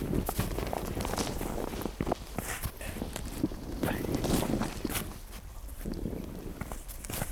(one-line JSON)
{"title": "Court-St.-Étienne, Belgique - Rolling a snowball", "date": "2015-01-24 10:00:00", "description": "Rolling a very very big snowball in a pasture.", "latitude": "50.65", "longitude": "4.55", "altitude": "108", "timezone": "Europe/Brussels"}